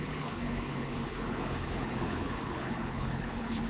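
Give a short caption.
A delivery van's engine running as the van drives slowly past and pulls away, over a steady hum of street noise.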